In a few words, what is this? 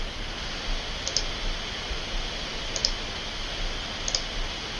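computer mouse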